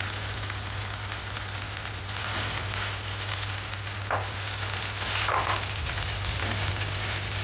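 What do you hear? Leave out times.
Fried rice sizzling and crackling in a non-stick pan as it is stirred and tossed with a silicone spatula.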